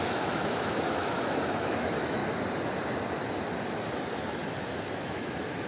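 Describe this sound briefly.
Sea surf washing in on a flat sandy beach.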